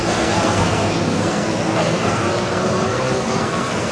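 Bees buzzing among wisteria blossoms, a steady hum with a murmur of visitors' voices behind it.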